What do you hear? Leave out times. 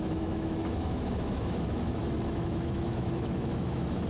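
Volvo B7TL double-decker bus under way, heard from the lower deck: a steady whine from its engine cooling fan over the engine and road rumble.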